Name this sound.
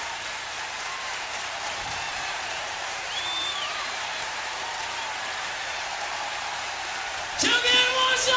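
crowd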